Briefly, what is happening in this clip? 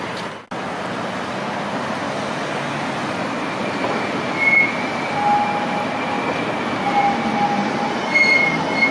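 CAF Urbos 3 low-floor tram running on its rails.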